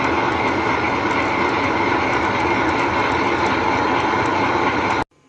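Electric tabletop wet grinder running steadily, its stone rollers turning in the steel drum as they grind soaked urad dal into thick vada batter. The sound cuts off suddenly near the end.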